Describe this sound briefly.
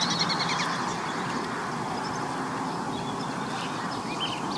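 Marsh ambience: a steady background hiss with small birds calling on and off in short high chirps and trills.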